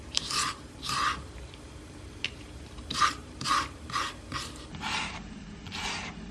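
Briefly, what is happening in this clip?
Thin egg-coated beef slices frying in an oiled pan.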